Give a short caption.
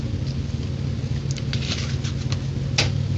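A few light scrapes and clicks of card being handled.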